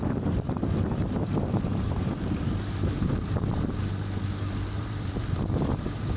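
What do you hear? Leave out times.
Boat engine running with a steady low hum, its pitch stepping abruptly to new levels several times.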